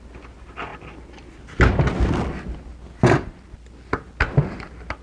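Pliers working a small hose clamp onto a plastic tube on an intake manifold: a few sharp clicks and knocks, the loudest about two seconds in with a short rush of noise after it and another about a second and a half later, then lighter clicks.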